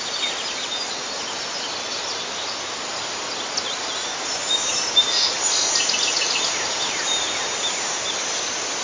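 Outdoor ambience: a steady hiss with a high insect-like band, and birds chirping, with a quick run of short chirps between about four and seven seconds in.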